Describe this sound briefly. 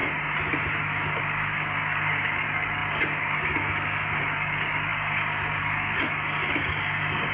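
Automatic glass-bottle filling and capping machine running: a steady hum and buzz from its vibratory bowl feeders.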